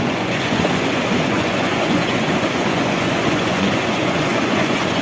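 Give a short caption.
Shallow stream rushing steadily over rocks, with a few short sharp clicks scattered through it from a knife cutting into bamboo shoots.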